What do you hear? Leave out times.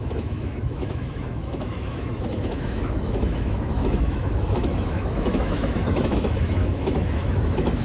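Double-stack container train of intermodal well cars rolling past.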